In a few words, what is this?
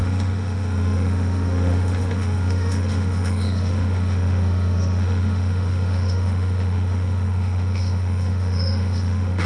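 construction machine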